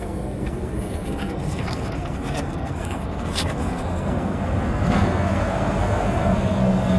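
A motor vehicle's low engine hum over a steady outdoor rumble, growing louder about four and a half seconds in and falling away near the end.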